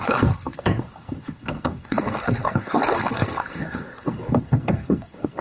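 Water splashing and sloshing as a landing net is worked through the water around a hooked carp, with scattered knocks and clicks of handling at the boat's side. Louder swells of splashing at the start and again about three seconds in.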